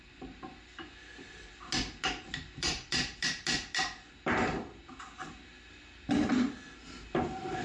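Claw hammer striking a wood chisel to chop out joint waste in pine: a quick run of about ten blows, roughly four a second, then one louder blow. Another loud knock follows a couple of seconds later. Near the end there is a short scraping as the board is handled.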